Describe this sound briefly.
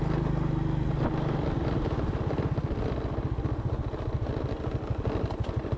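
Small motorcycle engine running under way as it is ridden along a rough dirt track.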